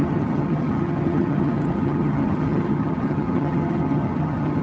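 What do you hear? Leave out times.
Steady cabin noise inside a Boeing 737-800 climbing after takeoff: the low, even drone of its CFM56 turbofan engines and the airflow over the fuselage, with a few faint steady whining tones above it.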